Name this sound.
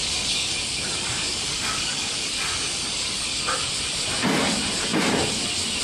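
cicada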